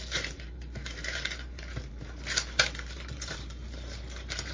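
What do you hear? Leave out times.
Paintbrush scratching and dabbing acrylic paint onto canvas in short, irregular strokes, over a steady low hum.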